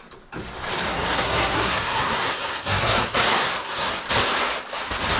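Crumpled brown packing paper crinkling and rustling as it is pulled out of a cardboard box, a dense continuous rustle that starts about half a second in.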